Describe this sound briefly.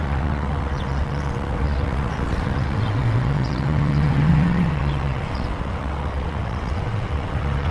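Steady rumble and low hum of a passenger train hauled by class 6E1 electric locomotives pulling away in the distance, mixed with road traffic noise.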